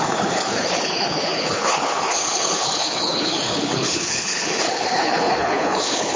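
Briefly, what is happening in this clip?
Squash rally: shoes squeaking sharply on the wooden court floor as the players move, with several sharp smacks of the ball off racquets and walls ringing in the enclosed court.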